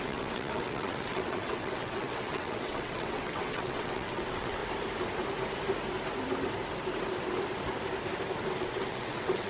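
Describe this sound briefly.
Hail falling with rain: a steady, dense hiss of hailstones and raindrops striking surfaces, with scattered sharper ticks. A faint steady hum runs underneath.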